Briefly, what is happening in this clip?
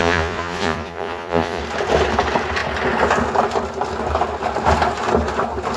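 Live crabs scrabbling in a plastic bucket.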